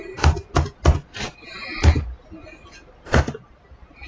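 Computer keyboard keys pressed one at a time: about six separate sharp key clicks at an uneven pace, the loudest a little past three seconds in.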